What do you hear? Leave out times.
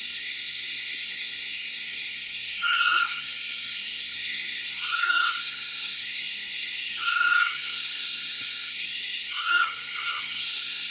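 A barking deer (muntjac) lure call blown by mouth through cupped hands.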